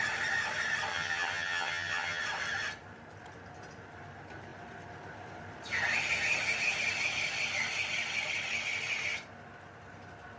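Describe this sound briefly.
Lathe cutting an internal thread into a plastic pipe.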